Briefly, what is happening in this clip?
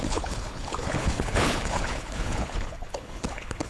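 Water splashing and lapping against the side of a fishing boat as a hooked smallmouth bass is landed by hand, with scattered light knocks and clicks.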